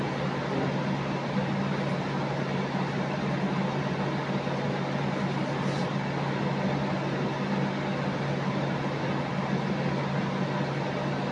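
A steady mechanical hum with an even hiss over it, unchanging in level.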